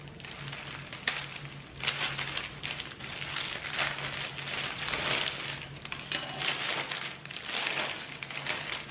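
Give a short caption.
Plastic cellophane sleeve of a flower bouquet crinkling and rustling in irregular bursts as it is pulled at and cut open with scissors, with a few sharp snips.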